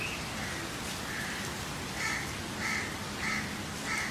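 A crow cawing repeatedly: a few faint calls, then four louder caws in the second half about six-tenths of a second apart, over a low steady background hiss.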